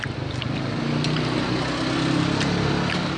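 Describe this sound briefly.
Road traffic passing with engines running, a steady low rumble, with scattered light clinks of a metal spoon against a ceramic bowl.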